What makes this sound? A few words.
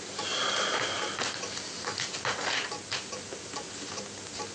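clock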